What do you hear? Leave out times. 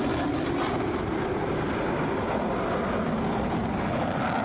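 Steady rushing jet noise of an F-22 Raptor's twin Pratt & Whitney F119 turbofan engines in flight.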